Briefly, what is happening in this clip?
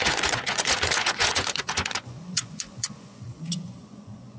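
Close-miked makeup work: a metal spatula mashes and scrapes broken red lipstick inside a plastic bag, with crinkling, scraping and sharp clicks.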